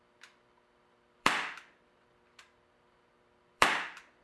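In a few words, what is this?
air pistol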